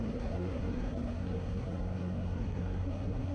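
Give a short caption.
Hyundai crawler excavator's diesel engine running under hydraulic load, its drone rising and easing as it digs and swings.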